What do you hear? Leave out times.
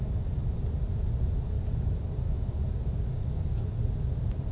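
Steady low rumble of a jet airliner cruising at altitude, heard inside the passenger cabin: engine and airflow noise.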